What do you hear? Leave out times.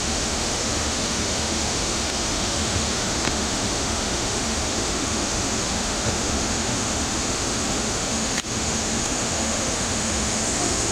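Creek water running steadily over rocks, a constant even rushing hiss.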